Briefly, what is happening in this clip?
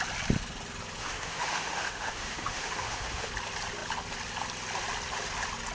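Water splashing and sloshing as a long-handled dip net is swept through the sea surface beside a boat.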